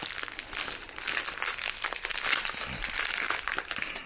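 A thin plastic bag being crinkled and crumpled in the hands as it is worked open, giving a dense, irregular run of crackles.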